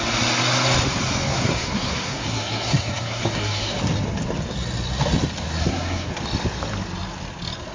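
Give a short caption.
Land Rover Series III engine running at low revs as the vehicle crawls over rough ground, its pitch rising and falling a little.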